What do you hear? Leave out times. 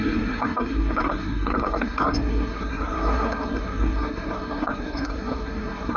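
Low rumble from the underside of a BMW 323ci, with sharp knocks and clicks.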